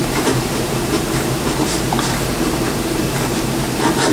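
Pen writing on the paper page of a book: faint, irregular scratching strokes of the pen tip, a few sharper ones about four seconds in, over a steady low hum.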